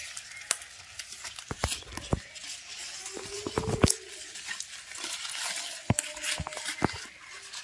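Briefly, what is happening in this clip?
Plastic wrapping and plastic tie strips rustling and crinkling as a plant sapling is wrapped and tied by hand, with scattered sharp snaps and clicks.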